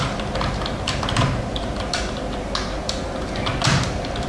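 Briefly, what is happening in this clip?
Typing on a computer keyboard: irregular key clicks, a few struck harder than the rest, over a low steady background hum.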